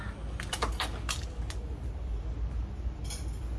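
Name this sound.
clinks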